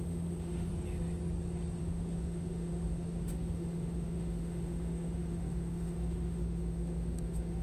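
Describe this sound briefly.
Cabin noise of a Boeing 717-200 taxiing: its rear-mounted Rolls-Royce BR715 engines running at low taxi power, a steady hum and rumble with a thin high whine.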